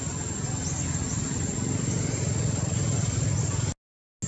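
Outdoor ambience dominated by a steady low rumble of distant traffic that swells a little toward the end, with a thin steady high insect whine and a few faint chirps; the sound cuts out completely for about half a second near the end.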